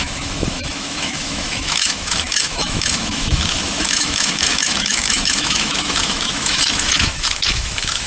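Narrow-gauge steam train with goods wagons rolling along the track, its wheels, couplings and running gear clattering and rattling, with a brief sharp squeal near the end.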